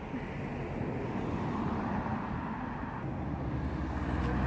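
Car driving by on a street, its engine and tyre noise growing steadily louder as it approaches.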